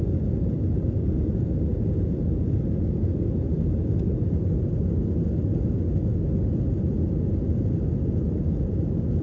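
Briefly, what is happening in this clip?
Jet airliner cabin noise during the climb just after takeoff: a steady, loud, low rumble of engines and airflow heard through the fuselage.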